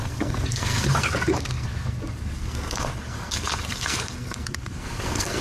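Handling noises on a fishing boat: scattered knocks and clicks with water trickling and sloshing over a steady low rumble, with a quick cluster of clicks about three and a half to four and a half seconds in.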